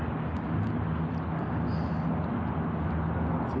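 Small propeller airplane flying overhead, its engine heard as a faint, steady drone.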